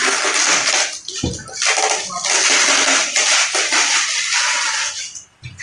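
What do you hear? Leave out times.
Plastic film and bubble wrap crinkling and rustling in irregular bursts as hands unwrap a headlight lens.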